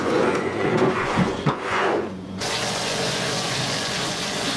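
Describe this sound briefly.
Crinkling and rustling of a paper package being handled.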